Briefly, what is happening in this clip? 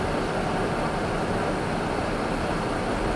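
Hong Kong double-decker electric tram standing with a steady low hum.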